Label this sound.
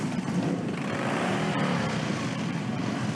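motorcycle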